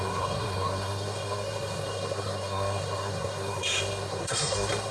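Diesel engines of a JCB 3DX backhoe loader and a Mahindra 475 DI tractor running steadily while the backhoe bucket tips soil into the tractor's trolley. A brief high ring just after three and a half seconds in, then a short clatter of knocks near four and a half seconds in as the load lands.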